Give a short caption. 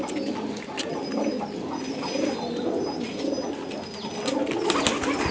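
Domestic pigeons cooing continuously in a pulsing chorus, with many short, high chirps from small birds repeating over it.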